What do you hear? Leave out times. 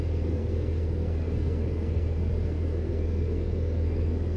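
Steady low drone of a light single-engine propeller aircraft's engine and propeller, heard from inside the cockpit in level flight.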